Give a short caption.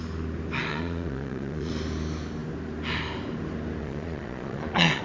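A runner breathing hard between 150-yard shuttle sprints, winded from the rep just run.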